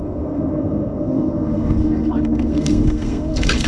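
Steady low hum of a bass boat's electric trolling motor under low wind rumble on the microphone, with a few sharp clicks near the end.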